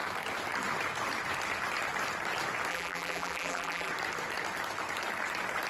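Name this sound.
audience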